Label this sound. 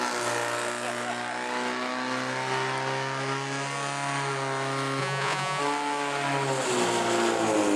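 fire pump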